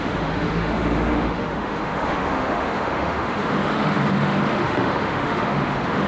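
Steady rushing noise with a faint low hum and a few light clicks.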